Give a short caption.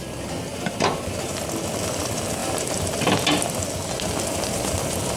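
Egg omelette frying gently in a pan, a steady soft sizzle.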